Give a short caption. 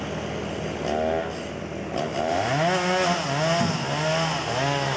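Gas chainsaw cutting into a standing tree trunk, the engine pitch wavering up and down as the chain bites into the wood.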